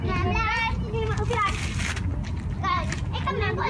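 Children's high-pitched voices calling out in short bursts over an outdoor game.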